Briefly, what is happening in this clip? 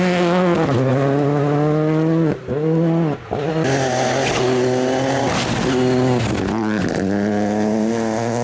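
Several rally cars driven hard along a gravel stage one after another, their engines revving up and falling back through quick gear changes, with the tyres scrabbling on loose gravel.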